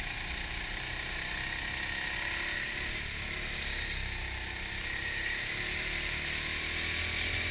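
An indoor rental go-kart driven at speed, its motor running steadily with a constant whine.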